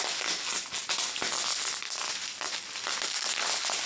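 Plastic bubble wrap crinkling and crackling as it is pulled and unwrapped by hand, with many quick irregular snaps.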